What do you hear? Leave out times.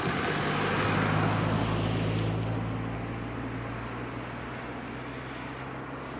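A car drives past over the level crossing.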